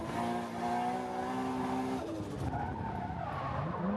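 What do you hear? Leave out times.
Drift car's engine heard from inside the caged cabin, revving up and falling back again and again as it slides through mountain-road corners, with the tyres skidding and squealing.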